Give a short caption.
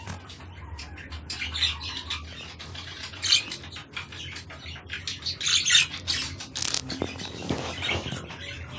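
Several blue budgerigars chirping and chattering in irregular bursts, with short sharp calls, some much louder, scattered throughout.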